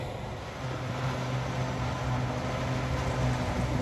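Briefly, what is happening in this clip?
Fendt reverse-drive tractor's diesel engine and its mounted Reco Mengele SH 40 forage harvester running under load, chopping grass and blowing it into a silage trailer, with the Fendt 820 pulling the trailer running alongside.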